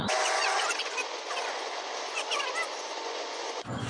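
Spinning fishing reel working under load while a hooked fish is fought, giving a steady mechanical whirr with short bird chirps over it.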